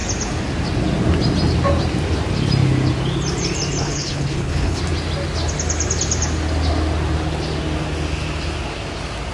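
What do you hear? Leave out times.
Birds calling over a rice field.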